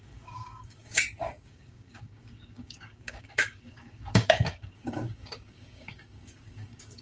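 A metal measuring cup scooping thick ricotta out of a plastic tub, with scattered light clicks and taps as it knocks against the tub and the stainless steel bowl; the sharpest taps come about a second in and again near the middle.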